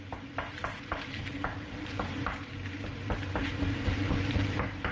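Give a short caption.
Food sizzling in a frying pan while it is stirred, over a steady low hum.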